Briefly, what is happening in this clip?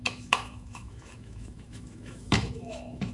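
Screwdriver working the screws of a Ford 1.6 TDCi diesel fuel filter housing clamped in a steel vise: scattered small clicks and ticks of the tool and the plastic housing, over a steady low hum.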